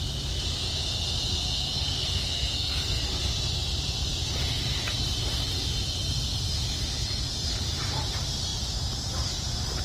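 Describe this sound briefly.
Steady, continuous high-pitched chorus of insects, cricket-like, over a low rumble, with a few faint ticks.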